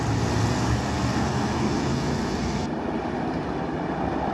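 A pack of hobby stock race cars running together, a dense, steady mass of engine noise. The high hiss above it cuts off suddenly about three seconds in.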